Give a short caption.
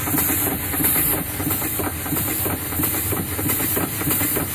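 Model Murdoch Aitken table steam engine running steadily: a hiss of steam with a fast, even mechanical beat.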